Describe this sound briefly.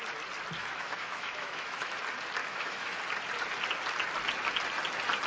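Large theatre audience applauding at a curtain call, with sharp individual claps close by.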